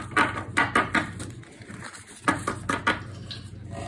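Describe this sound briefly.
Trading cards being handled and laid down on a wooden table: a string of light, sharp taps and clicks.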